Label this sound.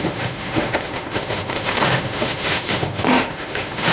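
plastic wrap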